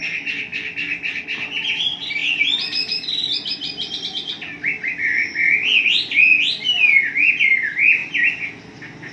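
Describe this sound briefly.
Chinese hwamei (wambi) singing.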